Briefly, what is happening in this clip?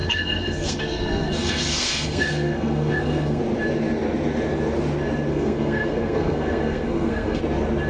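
Bangladesh Railway diesel locomotive and its intercity passenger coaches passing close by.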